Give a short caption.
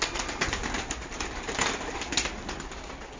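A flock of white Leninakan pigeons flapping their wings inside a wire-mesh loft.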